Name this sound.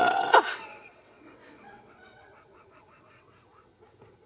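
woman's voice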